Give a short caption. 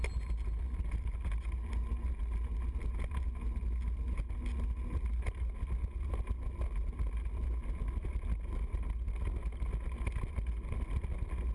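Wind buffeting an action camera's microphone as a mountain bike rides fast along a dirt forest track: a loud, steady low rumble.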